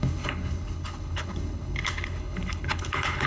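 White plastic cover of an LED spotlight driver being handled and pressed shut by hand, with a quick run of sharp plastic clicks near the end as it snaps onto the case.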